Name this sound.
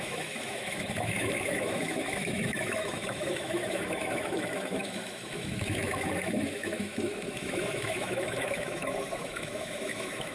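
scuba bubbles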